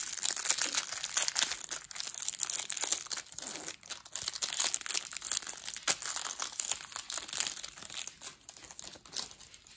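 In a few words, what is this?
plastic wrapper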